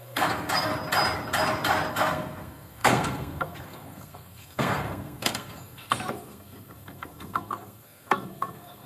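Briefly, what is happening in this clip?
An engine runs steadily, its pitch rising and falling briefly.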